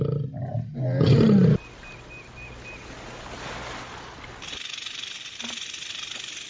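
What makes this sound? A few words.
animal roar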